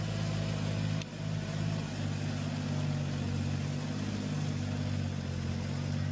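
Kubota tractor's diesel engine running steadily, with a brief dip about a second in; the sound cuts off abruptly near the end.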